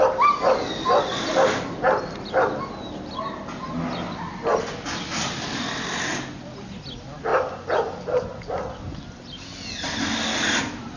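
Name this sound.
dog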